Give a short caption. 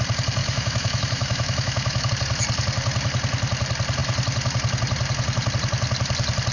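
Vintage Hanomag tractor's engine running steadily under load as it pulls a plough through the field, with an even, rapid firing beat.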